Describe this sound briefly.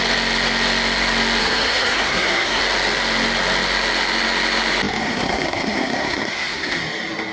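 Electric jigsaw with a 25 cm blade sawing through a board just under 16 cm thick.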